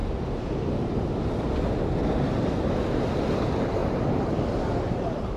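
Sea surf washing against a concrete tetrapod breakwater, with wind buffeting the microphone; a steady rushing that swells a little in the middle.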